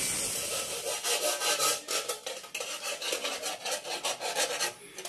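Angle grinder cutting galvanized steel trunking, then from about a second in, repeated rubbing strokes on the freshly cut sheet-metal edges to take off the sharp burr.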